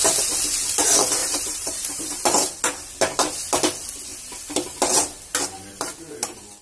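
Metal ladle scraping and clinking against an aluminium kadai at an irregular pace, stirring chopped tomato and onion frying in oil. Under the strokes is a sizzle that fades toward the end.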